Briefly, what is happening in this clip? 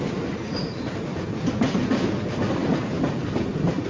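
Iron ore train running on the rails, with a dense rumble and many sharp clanks and rattles from the wagons.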